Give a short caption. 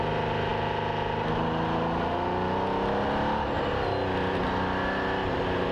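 Audi R18 LMP1 hybrid race car's V6 turbodiesel engine heard from inside the cockpit. The revs climb and fall again and again as the car accelerates out of corners and slows into them on a tight track.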